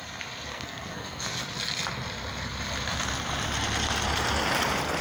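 Wind gusting across the phone's microphone, an uneven rumbling noise that builds steadily over several seconds.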